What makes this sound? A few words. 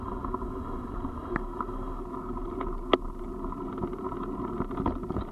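tyres on gravel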